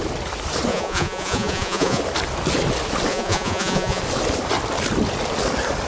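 Kayak paddle blades dipping and pulling through flat water in steady forward strokes, giving repeated splashes, with water washing along the hull and wind buffeting the microphone.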